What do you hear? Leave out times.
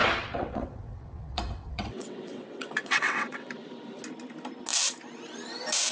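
A small power tool in a metal shop running in short stretches with a steady motor whine, broken by a few sharp loud hits.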